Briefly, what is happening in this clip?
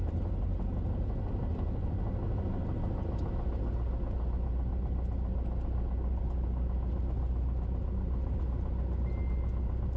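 Cessna 172's piston engine and propeller running at low power, heard from inside the cockpit as a steady low drone.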